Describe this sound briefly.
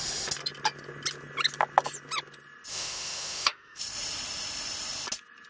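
Repeated short bursts of compressed-air hiss from a pneumatic riveting tool setting aluminium rivets in an RV-10 rudder's counterbalance rib, with small clicks between bursts.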